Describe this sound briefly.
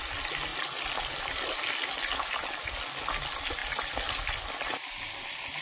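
Food sizzling in hot oil in a cooking pot, with stirring.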